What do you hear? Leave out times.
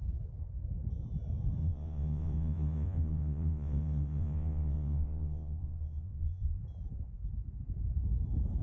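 Airflow buffeting the camera microphone of a paraglider in flight: a steady low rumble that swells and dips.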